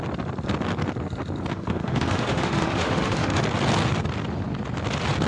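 Heavy wind buffeting the microphone on a moving motorbike, with the bike's running and road noise underneath.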